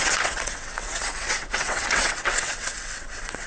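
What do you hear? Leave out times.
Paper rustling and crinkling as a printed page is folded and pressed flat by hand, with a few short taps scattered through.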